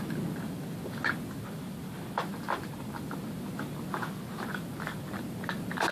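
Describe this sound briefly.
Puppy crunching and chewing food from a metal bowl: short, irregular crunches and clicks.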